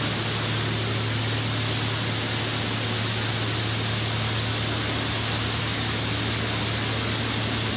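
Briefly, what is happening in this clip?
Machinery running steadily: an even rushing noise over a low hum that does not change.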